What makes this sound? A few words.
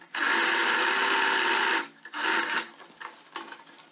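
sewing machine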